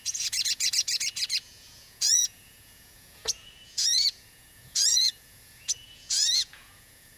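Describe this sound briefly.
Male olive-backed sunbird (sogon) calling: sharp, high 'cuit' chirps, singly and in quick bursts.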